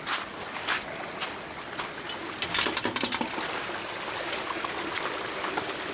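Rainwater runoff running and trickling down a gravel channel, a steady water hiss with scattered sharp splashes and spatters, a dense cluster of them about three seconds in.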